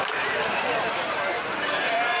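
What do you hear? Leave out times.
Sheep bleating.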